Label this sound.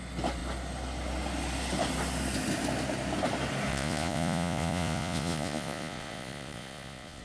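diesel train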